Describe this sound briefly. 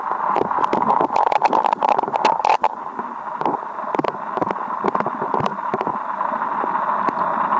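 Strong river current heard underwater: a steady rushing hiss with many sharp small clicks and knocks scattered through it.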